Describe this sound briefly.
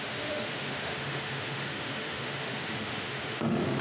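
Steady noise of an indoor pool hall.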